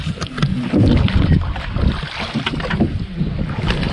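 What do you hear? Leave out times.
Wooden rowboat being rowed by hand: irregular knocks of the oars against the hull and oar rests, and splashes of the blades in the water, with wind buffeting the microphone.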